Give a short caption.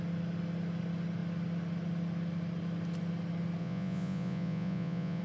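Microwave oven running with a steady low hum.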